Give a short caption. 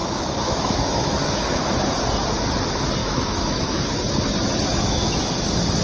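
Steady rush of wind over the microphone with the rolling rumble of a moving bicycle, heaviest in the low end and without pause.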